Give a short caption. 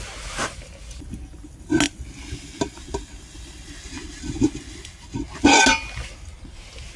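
Water beads pattering and clicking into glass jars, with the glass and a steel pot knocking now and then.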